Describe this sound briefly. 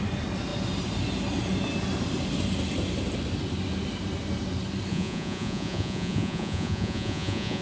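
Norfolk Southern intermodal freight train's double-stack container well cars rolling past close by: a steady rumble of steel wheels on the rails, with faint high squeals coming and going.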